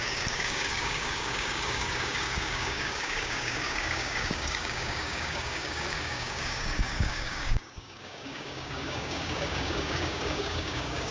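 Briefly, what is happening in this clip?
Stream water rushing steadily.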